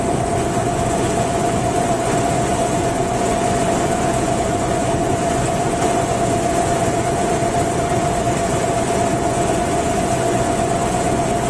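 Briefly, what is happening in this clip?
Cessna 172 Skyhawk's engine and propeller droning steadily, heard inside the cabin, with a steady high-pitched whine running through it and no change in power.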